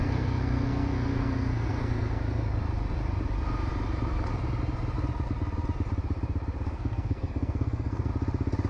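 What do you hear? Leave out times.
Dirt bike engine running steadily under way on a rough dirt track, heard close from the rider's own bike.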